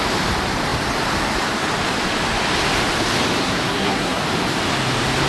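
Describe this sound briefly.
Steady roar of wind and breaking waves on a rough lake, with wind buffeting the microphone.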